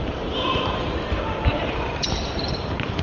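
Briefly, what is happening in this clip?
Ball kicked and bouncing on the hard floor of an indoor football hall, a scatter of sharp knocks that echo in the large hall, over the murmur of the crowd and occasional shouts from players and spectators.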